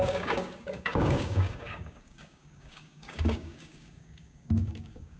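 Cupboard or cabinet doors being handled and knocking shut: four separate thuds, the first two loudest.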